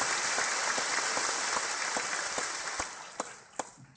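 Large audience applauding, dense and steady at first, then thinning to a few scattered claps and dying away near the end.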